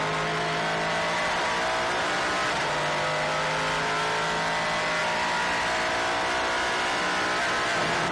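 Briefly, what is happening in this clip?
Nissan GT-R race car's engine and drivetrain running hard at speed, heard from inside the cockpit as a loud, steady note whose pitch drifts slowly up and down.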